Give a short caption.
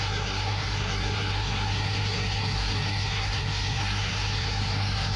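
IMA vibratory bowl feeder running: a steady electric hum, with the small white plastic parts in the bowl rattling continuously along its spiral track.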